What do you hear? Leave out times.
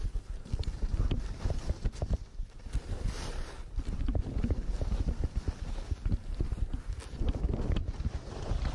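Skis scraping and chattering over choppy, tracked-out snow on a fast descent, with heavy wind buffeting on the camera microphone.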